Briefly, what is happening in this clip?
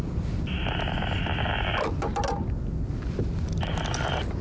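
Steady low rumble of wind on the microphone.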